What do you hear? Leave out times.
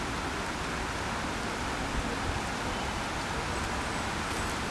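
Steady hiss with an unsteady low rumble: wind on the camera microphone.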